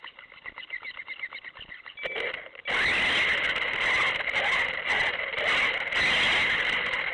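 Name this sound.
car engine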